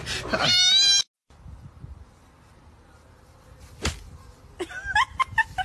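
Cat meowing: a high, wavering meow near the start, then after a quiet gap and a single sharp click, a quick run of short chirping mews.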